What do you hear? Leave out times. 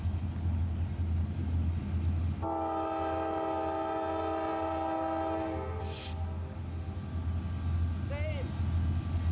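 Norfolk Southern diesel freight locomotive sounding its multi-chime air horn in the grade-crossing pattern, long, long, short, long, over the steady low rumble of the locomotives.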